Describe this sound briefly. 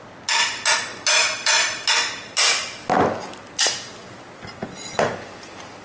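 Glass cutter's wheel scoring a sheet of textured art glass along a template.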